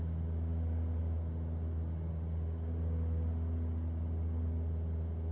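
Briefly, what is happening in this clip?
Single-engine propeller airplane in flight, its engine and propeller making a loud, steady drone with a low hum, heard from inside the cabin.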